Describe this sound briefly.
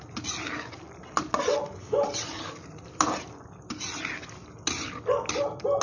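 A cooking utensil scraping and knocking against a wok while stirring chunks of chayote and boiled eggs in a thickening sauce. The strokes come in irregular clusters, some with a brief metallic ring.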